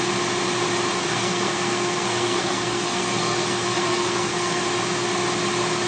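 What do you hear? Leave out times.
T-fal air fryer running mid-cook: its convection fan gives a steady whir with a constant hum.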